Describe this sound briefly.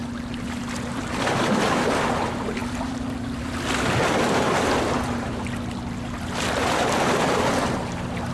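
Small waves washing onto a sandy shore.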